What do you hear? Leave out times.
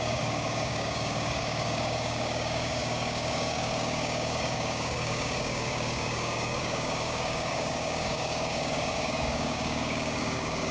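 The homebuilt bandsaw mill's 18 hp Kohler engine running steadily, turning its belt-driven 24-volt alternator.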